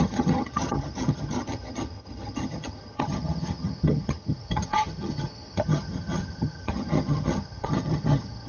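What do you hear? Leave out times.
Hammer driving nails into wooden boards.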